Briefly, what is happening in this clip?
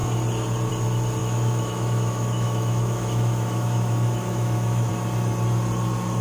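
Shipboard air conditioning plant machinery running: the AC blower fan and refrigeration compressor give a steady hum with several constant tones that does not change.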